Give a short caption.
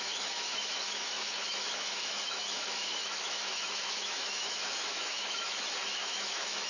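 John Deere 336 small square baler running steadily as it picks up and bales hay, behind a John Deere 3020 tractor's engine, an even machine noise with a constant hum throughout.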